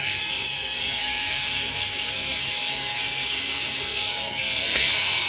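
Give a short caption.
Electric hair clipper running with a steady, even buzz.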